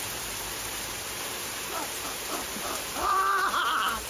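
Steady rain falling. About three seconds in, a man lets out a loud, drawn-out yell lasting about a second.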